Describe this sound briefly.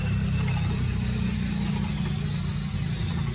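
Steady low rumble of an engine running.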